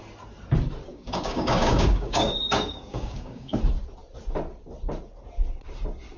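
A wooden interior door being opened, with a short hinge squeak just before two and a half seconds in, among several thumps and knocks; more thumps come near the end.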